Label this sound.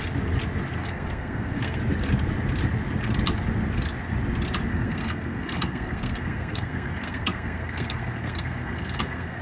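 wrench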